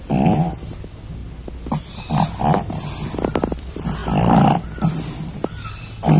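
Pug breathing noisily through its nose, a run of short rough breaths about once a second, the longest and loudest about four seconds in.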